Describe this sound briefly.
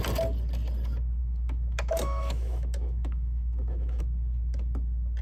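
Domestic electric sewing machine speeding up and stitching steadily through layered quilted fabric.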